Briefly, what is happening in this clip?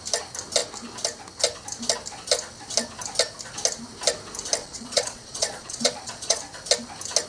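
A Black Forest cuckoo clock from about 1950–60 ticking steadily: the even tick-tock of its weight-driven pendulum movement.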